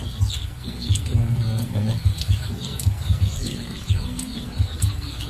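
Chickens clucking, over a rapid, continuous run of short, high, falling chirps.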